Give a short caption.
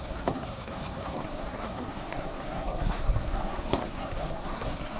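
Insects, likely crickets, chirping steadily and faintly.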